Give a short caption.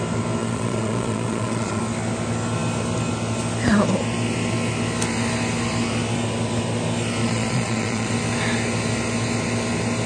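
Steady mechanical hum with a constant low tone, like a running machine or fan unit.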